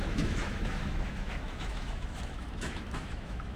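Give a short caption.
Steady city street traffic noise.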